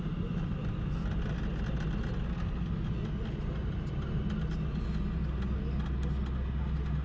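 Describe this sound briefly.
Car engine and tyre noise heard from inside the cabin while driving.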